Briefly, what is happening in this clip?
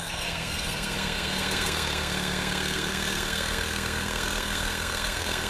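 Racing kart engine running hard. Its pitch drops and climbs back up several times, as when the kart lifts off for corners and accelerates out again.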